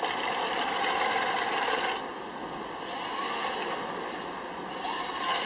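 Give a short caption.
Radio-controlled toy tank driving on asphalt.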